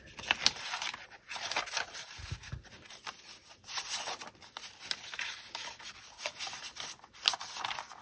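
Paper rustling and crinkling as hands handle and slide pieces of paper ephemera into a paper pocket, with scattered light clicks and taps and a dull bump about two and a half seconds in.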